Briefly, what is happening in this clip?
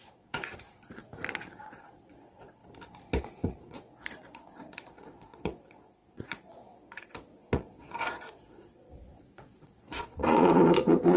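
Plastic Lego bricks clicking and scraping as they are handled and pressed together by hand, in scattered sharp clicks.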